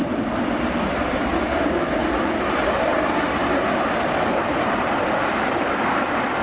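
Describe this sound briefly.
Airplane engine noise, loud and steady.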